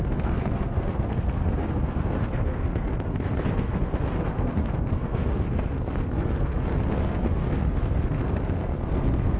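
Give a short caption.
Steady wind rush buffeting the microphone of a camera on a motorcycle cruising at motorway speed, mixed with the bike's engine and road noise.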